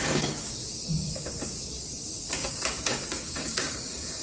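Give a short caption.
Scattered sharp clicks and knocks over a steady high hiss.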